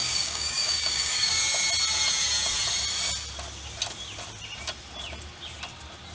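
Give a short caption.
High-pitched metallic squeal as a nut is run down a bolt under load to pull a new wheel stud into the rear hub.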